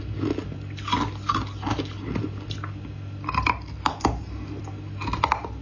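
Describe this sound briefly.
Close-up ice eating: a person biting and chewing thin pieces of ice. It makes many sharp, irregular cracks and crunches throughout.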